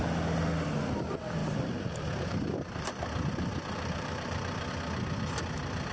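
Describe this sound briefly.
John Deere 4600 compact tractor's diesel engine running as the tractor is driven about on gravel.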